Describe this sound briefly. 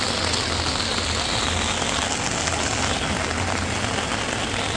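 Heavy rain falling steadily on paving and umbrellas, with a low steady rumble beneath.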